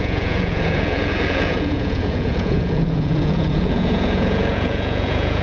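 Ford Model T's four-cylinder engine running steadily with a low, even rumble as the car moves slowly.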